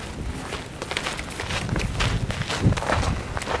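Footsteps on dry, sandy dirt: several people walking at an uneven pace, over a low rumble.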